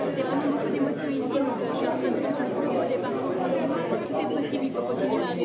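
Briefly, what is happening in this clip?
Speech: a woman talking over the background chatter of many voices.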